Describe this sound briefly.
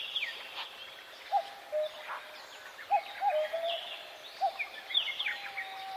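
Several birds chirping and calling: many quick, high, falling chirps over lower whistled notes and short held tones, at irregular intervals.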